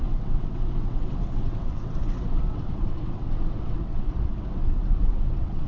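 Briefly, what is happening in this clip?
Steady wind rush on the microphone and rolling noise of a bicycle riding along a smooth asphalt path, with a steady low hum underneath.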